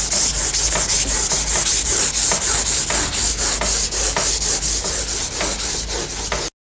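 Stick of soft vine charcoal rubbed on its side across drawing paper in repeated back-and-forth strokes, about three a second, a scratchy hiss. It cuts off suddenly near the end.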